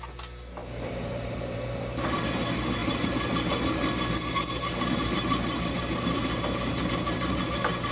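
Atlas 618 metal lathe starting up and running with a steady hum; from about two seconds in, a carbide tool cuts a taper on the spinning rod, a grinding, hissing cut with a steady high whine and a few sharp ticks, which stops about eight seconds in while the lathe keeps running.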